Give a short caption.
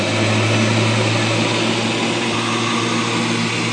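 Oster countertop blender with a jar full of milk, eggs, sugar and butter starting up and blending the pudding batter.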